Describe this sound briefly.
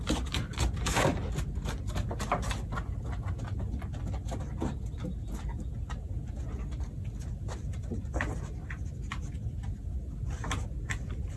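A dog's claws ticking and tapping unevenly on a wooden deck as it walks and searches, over a steady low wind rumble.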